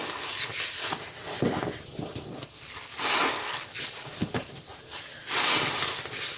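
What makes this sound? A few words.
sponge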